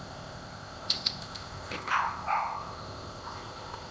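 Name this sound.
animal call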